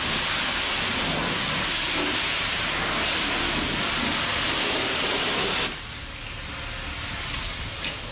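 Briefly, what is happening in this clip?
High-pressure water spray from a coin-operated car-wash pressure-washer wand hissing steadily as it blasts a truck's tyre, wheel well and lower body, washing off road salt and grime.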